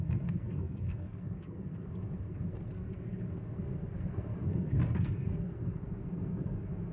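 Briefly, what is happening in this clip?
Steady low road and engine rumble heard inside a car cabin driving at highway speed, with a few short thumps along the way.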